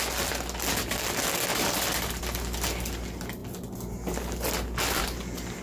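Crinkling of a big plastic snack bag of Andy Capp's Hot Fries as a hand rummages in it and moves it. The crinkling comes on and off, quieter for a second or so past the middle and picking up again as the bag is lifted and set down.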